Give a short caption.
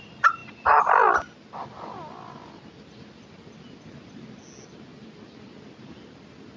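Chinese francolin calling.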